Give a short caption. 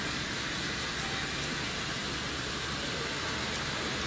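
Shinkansen N700A bullet train passing through, heard over the steady hiss of the trackside snow-melting sprinklers spraying water.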